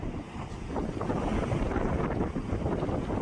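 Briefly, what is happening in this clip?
Rough sea surging and breaking against a sea wall, with strong wind buffeting the microphone.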